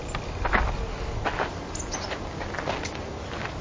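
A few scattered footsteps and light knocks on a hard outdoor surface, with a short high chirp about two seconds in.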